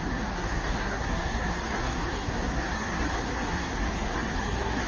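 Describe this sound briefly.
Steady rushing of a flooded, fast-flowing muddy river swirling past concrete bridge piers.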